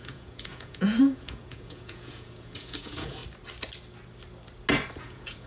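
A stack of round oracle cards being shuffled and handled, making light card-on-card clicks and rustles. A single sharp tap comes near the end.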